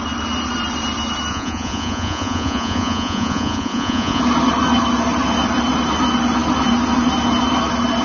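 Automatic kitchen-towel rewinding and edge-embossing machine running at a steady speed: a continuous mechanical rumble with several steady high-pitched whines over it.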